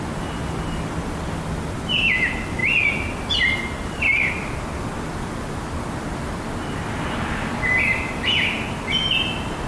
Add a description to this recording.
Bird call to another distant bird. The hum of the highway I-93.